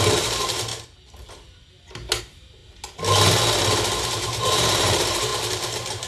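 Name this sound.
sewing machine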